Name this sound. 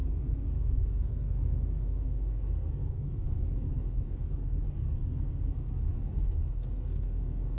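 vehicle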